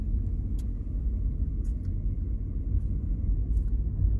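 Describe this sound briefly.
A car driving on a paved road, heard from inside the cabin.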